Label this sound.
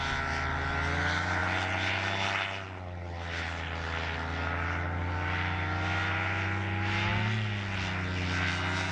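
ultralight aircraft engine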